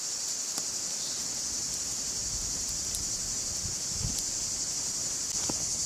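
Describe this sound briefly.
Steady high-pitched insect chorus in summer woodland, continuous throughout.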